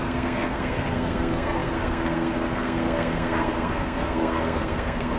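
City street traffic: a steady wash of traffic noise with the low, even hum of a vehicle engine running close by.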